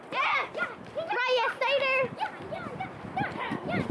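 Children shouting and squealing in high voices while play-fighting: two loud, drawn-out cries in the first half, then quieter overlapping voices.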